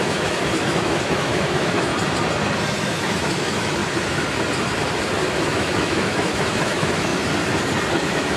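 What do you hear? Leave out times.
Freight cars of a long mixed train (open hoppers, covered hoppers and tank cars) rolling past close by. There is a steady rumble and rush of steel wheels on rail, with clickety-clack over the rail joints. Now and then a faint high squeal comes from the wheels.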